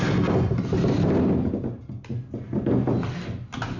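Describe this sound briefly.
Beetleweight (3-pound) combat robot driving about a wooden tabletop: repeated thunks, knocks and clattering as its metal shell and arm bang against the boards and aluminium cans.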